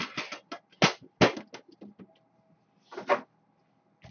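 A cardboard trading-card box being handled on a tabletop: a quick, irregular run of taps, knocks and scrapes in the first two seconds, and another brief cluster about three seconds in.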